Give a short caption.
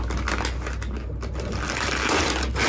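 Gift wrapping paper being torn and crumpled off a box. It starts with quieter rustling.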